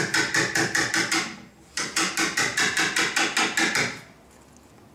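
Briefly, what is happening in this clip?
A hammer tapping a steel wood chisel in quick runs of light blows, chopping out a shallow rebate about 3 mm deep in a timber door frame for a lock's strike plate.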